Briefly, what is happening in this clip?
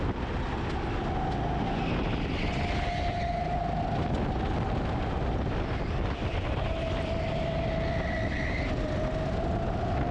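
Racing kart engine heard from on board at speed, its note climbing and dropping again and again as the throttle is worked around the lap, over a steady low rumble of wind and vibration.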